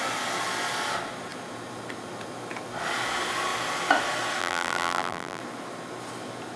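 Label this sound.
machining center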